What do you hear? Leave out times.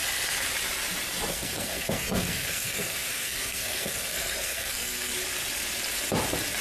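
Risotto al guanciale sizzling steadily in its pan on lowered heat, with a few sharp knocks of a utensil against the pan.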